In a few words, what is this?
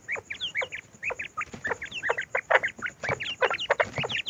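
quail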